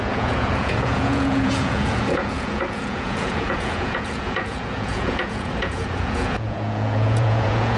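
Hand ratchet clicking in short strokes as a rear brake caliper bolt is run out: about ten sharp clicks, roughly two a second, over steady shop background noise. A low steady hum comes in near the end.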